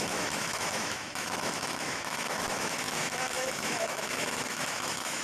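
Firecrackers going off in a dense, irregular run of rapid pops and crackles that keeps on without a break.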